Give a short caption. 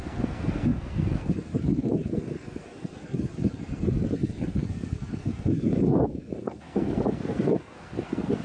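Wind buffeting the camera microphone: a loud, low rumble that rises and falls in irregular gusts.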